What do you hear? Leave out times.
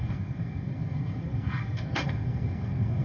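Steady low hum inside a parked Boeing 737-800's passenger cabin.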